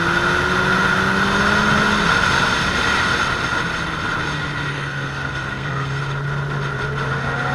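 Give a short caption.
Suzuki Bandit 600S's inline-four engine under riding load, its pitch climbing several times as the throttle opens and dropping back between. Wind noise on the microphone.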